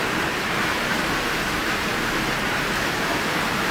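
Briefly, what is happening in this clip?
Hard, steady rain pouring down, drumming on a tin roof overhead and hissing on the wet street, as one dense, even wash of noise.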